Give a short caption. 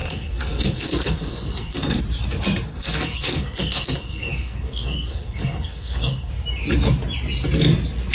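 Stainless steel tri-clamp being fitted and its wing nut screwed down by hand: irregular small metallic clicks and clinks.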